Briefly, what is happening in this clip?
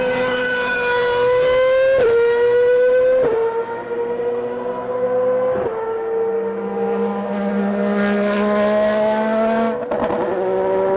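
Formula 1 car engine at high revs on the straight, its pitch climbing steadily and dropping sharply at each of several upshifts as it accelerates.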